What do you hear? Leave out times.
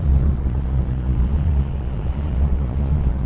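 Wind buffeting the microphone of a moving bicycle: a steady low rumble.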